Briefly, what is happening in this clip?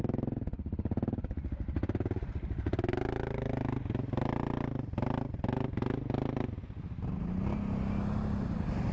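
ATV engines running and revving in deep mud.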